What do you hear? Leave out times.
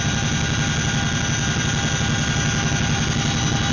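Steady cabin noise of a CH-47 Chinook helicopter in flight: a loud engine and rotor drone with constant high whining tones over it.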